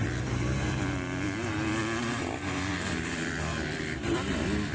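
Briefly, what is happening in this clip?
Several motocross dirt bike engines revving up and down together, their pitches rising and falling and overlapping as the bikes accelerate and back off around the track.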